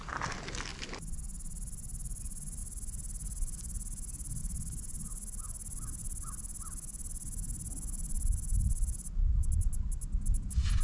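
A crow cawing faintly five times in quick succession, over a steady high hiss. Low rumbling follows near the end, with a brief noisy burst.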